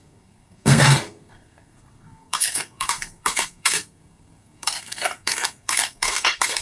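Wooden spatula scraping and knocking against a wok while stirring soup: a run of short strokes, about two or three a second, from about two seconds in. Before that come a few clicks and one louder knock.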